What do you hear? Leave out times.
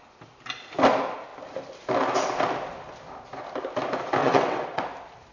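Small metal drum-brake hardware (springs, pins and clips from a new hardware kit) clinking and rattling as it is tipped into a box and handled, in repeated bursts of clatter.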